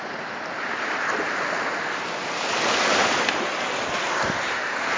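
Sea surf washing up the beach, a wave swelling louder about halfway through.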